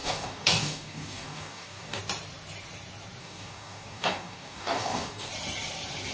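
Aluminium cookware set down on a gas stove's metal grates: a few sharp metal knocks and clatters, the loudest about half a second in and lighter ones later.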